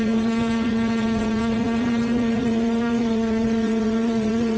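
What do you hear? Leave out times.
Quadcopter's electric motors and propellers running in flight, a steady buzzing drone.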